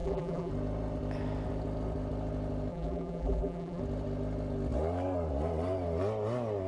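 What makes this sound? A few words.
motorcycle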